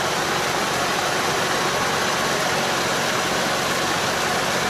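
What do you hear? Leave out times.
Diesel engine of a Kubota KL270 half-crawler tractor running steadily under load as it pulls a Kobashi 3 m puddling harrow through a flooded rice paddy, the harrow churning the muddy water.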